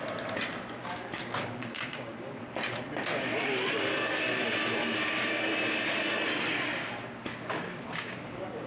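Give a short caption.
Automated window-screen sealing machine at work.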